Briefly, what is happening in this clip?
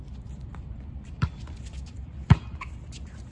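A volleyball being struck.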